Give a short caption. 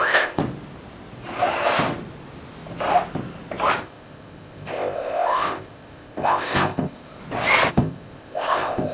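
Brush strokes on a stretched canvas.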